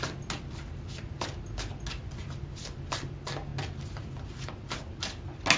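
A deck of tarot cards being shuffled by hand: the cards slap and click together in a quick, slightly uneven run of about three strokes a second.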